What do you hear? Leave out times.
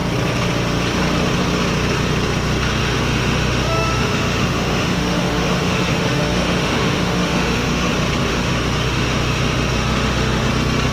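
Small scooter engine idling steadily while a carbon-cleaning liquid is fed into it from a syringe.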